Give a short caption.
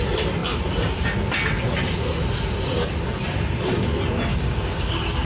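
Piglets giving short, high squeaks over a steady low rumble.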